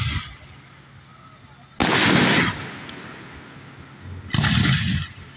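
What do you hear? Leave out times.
Aerial firework shells bursting overhead.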